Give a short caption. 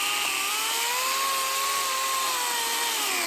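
Homelite 14-inch electric chainsaw cutting through a thick log. Its motor whine sags in pitch several times as the chain loads up in the cut and comes back up each time, over the rasp of the chain in the wood.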